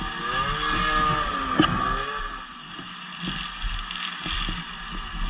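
Snowmobile engine passing close by, its pitch sliding up and down through the first two seconds, with a sharp knock partway through; then a lower, uneven rumble.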